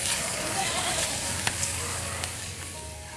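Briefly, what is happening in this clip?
Bathua greens being cut by hand against a fixed boti blade: light, repeated clicks and snips as the stems are cut, with the leaves rustling over a steady hiss.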